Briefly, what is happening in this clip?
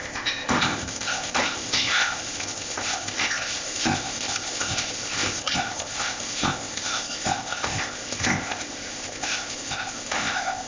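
Wooden spatula stirring soaked sago pearls, potato and crushed peanuts in a frying pan, with repeated short scraping strokes against the pan over a steady sizzle.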